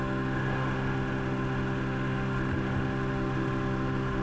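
Steady electrical mains hum, a constant low buzz with many overtones and no other sound.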